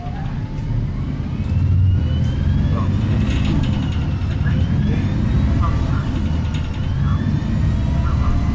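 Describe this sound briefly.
Inside a 2007 MAN NL313 CNG city bus on the move: the gas engine's low drone and the Voith automatic gearbox.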